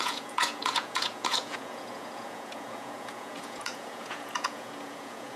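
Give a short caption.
Light kitchenware clicks and taps.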